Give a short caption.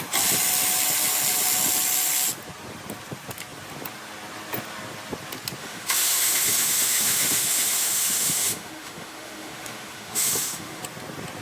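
A power tool run in three bursts.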